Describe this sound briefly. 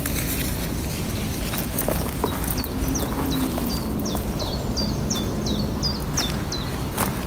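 A small songbird singing runs of quick, high, down-slurred notes. Underneath, footsteps crunch and snap on dry twigs and bare earth.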